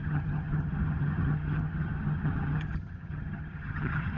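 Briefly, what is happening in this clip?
Water rushing and splashing along a stand-up paddleboard as it rides a breaking wave, heard at a camera on the board's nose, with wind buffeting the microphone. A loud, steady rush broken by frequent small splashes and knocks.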